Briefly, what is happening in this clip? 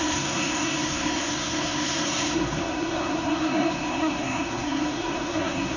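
Leister hot-air blower running steadily, its motor holding one steady hum under a rush of air.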